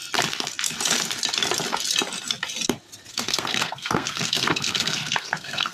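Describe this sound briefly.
Pressed blocks of gym chalk being squeezed and crumbled by hand into powder: a dense, crunchy crackle of many small snaps.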